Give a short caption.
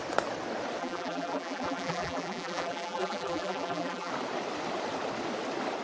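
Shallow stream running over rocks: a steady rushing and babbling of water.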